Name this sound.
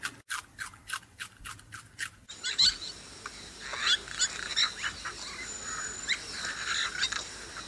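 rabbit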